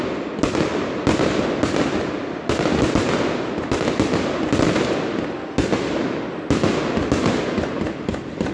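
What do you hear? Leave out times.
Fireworks display.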